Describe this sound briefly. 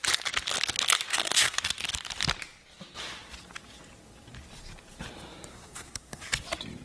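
Foil booster pack wrapper being torn open and crinkled.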